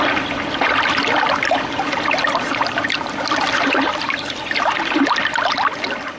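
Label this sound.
water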